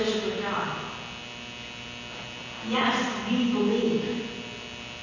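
Steady electrical mains hum, with a voice speaking briefly at the start and again about three seconds in.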